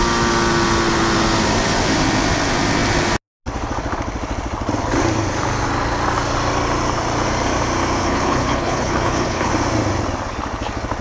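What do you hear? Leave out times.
Suzuki DR-Z400SM's single-cylinder four-stroke engine.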